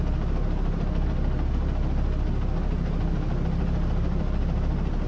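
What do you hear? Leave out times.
Tractor engine running steadily while spraying, a constant low drone with a hum of cab and machinery noise, heard from inside the cab.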